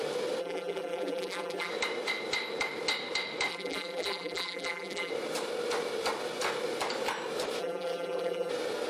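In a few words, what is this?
hammer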